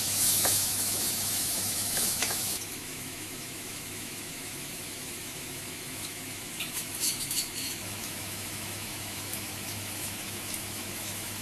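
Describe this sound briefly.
Minced lamb sizzling as it fries in a non-stick pan, stirred and scraped with a wooden spatula, with a steady low hum underneath.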